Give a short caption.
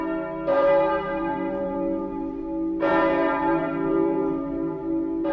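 Full peal of church bells ringing for a Sunday service.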